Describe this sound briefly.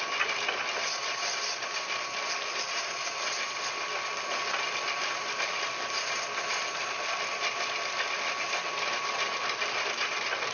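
Metal lathe running, turning a cast brass piston blank on a mandrel: a steady machine whine over a hiss.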